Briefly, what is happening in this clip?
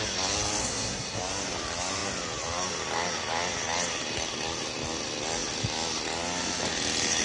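Gas string trimmer (weed eater) at some distance, its engine revving up and down again and again as it cuts.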